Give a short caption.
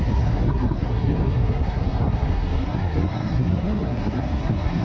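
Wind buffeting the microphone of a camera riding along in a road-bike race, a steady low rumble.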